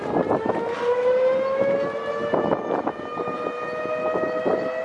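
Open-sided shuttle tram in motion: its drivetrain whine slowly rises in pitch as it gathers speed, with scattered knocks and rattles from the body and benches.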